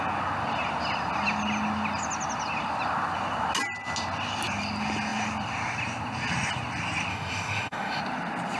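A single shot from a Daystate Delta Wolf PCP air rifle about three and a half seconds in: one sharp crack with a brief ringing tail. The shot drops a corvid with a heart and lung hit.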